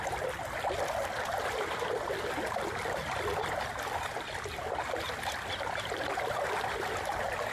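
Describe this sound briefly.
Shallow river running steadily over its bed, a continuous rippling water sound.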